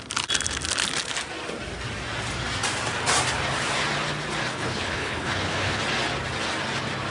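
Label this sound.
firework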